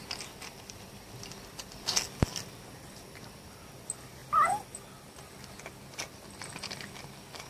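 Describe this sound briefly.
A cat licking and nibbling the salt off a salted rice cracker (senbei): faint, irregular wet clicks and small crunches.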